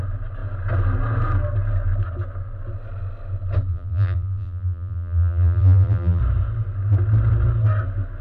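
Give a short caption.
Race car engine running at low revs, heard from inside the stripped cabin as the car creeps along, a deep steady rumble that swells and eases.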